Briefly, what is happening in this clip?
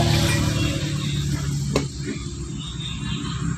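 Steady low hum of a motor vehicle engine running, with a few sharp metal clinks as the parts of a disassembled starter motor are handled.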